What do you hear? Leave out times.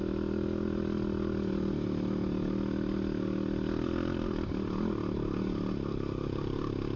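Off-road vehicle engine running under load, its pitch falling and rising again several times as the throttle is eased off and opened.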